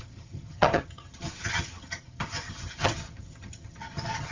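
Cardboard shipping boxes being cut open and handled: scattered light knocks, scrapes and rustles, the sharpest about a second in.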